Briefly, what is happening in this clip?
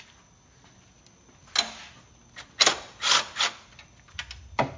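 Sharp metal clicks and clinks as a socket and nuts are handled on a car's strut tower.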